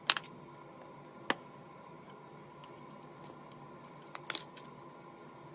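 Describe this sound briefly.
Sharp plastic clicks and knocks of Play-Doh toy pieces being handled and set down on a table: three spaced clicks.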